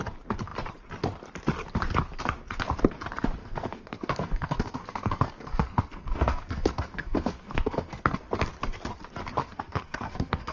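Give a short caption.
A horse's hooves clip-clopping steadily at a walk along a trail, in an even run of footfalls.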